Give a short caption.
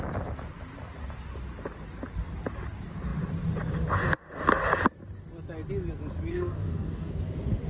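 Low, steady rumble of wind buffeting the microphone while a Kingsong 16S electric unicycle is ridden along paving.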